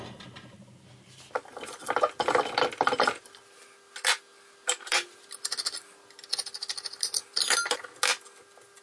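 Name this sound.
mallet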